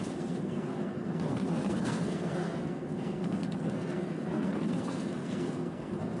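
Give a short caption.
Interior of a moving route bus: the engine runs with a steady drone, and the cabin gives several short knocks and rattles.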